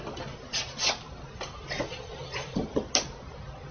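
Paper mailing envelope rustling and crinkling in the hands as it is opened and a smaller envelope is slid out, in a string of short irregular scratches with a sharper crackle about three seconds in.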